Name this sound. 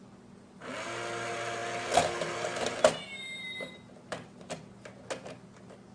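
small motor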